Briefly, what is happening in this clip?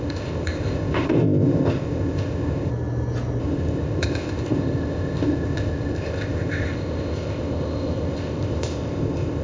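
Small scattered clicks and snips of pliers and electrical flex cord being worked by hand on a wooden bench.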